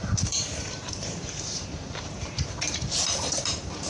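Metal spoons clinking and scraping on ceramic plates and bowls as people eat, in a few scattered light taps.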